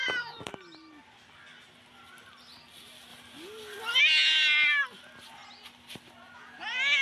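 Two domestic cats yowling at each other in an aggressive standoff before a fight. There are three long, wavering yowls: one ends about half a second in, the loudest comes about three and a half seconds in as one cat lunges, and another near the end.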